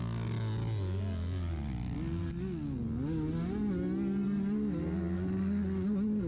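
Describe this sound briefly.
Kawasaki motocross bike's engine being ridden hard around a dirt track, revving up and dropping off again and again through the throttle and gear changes.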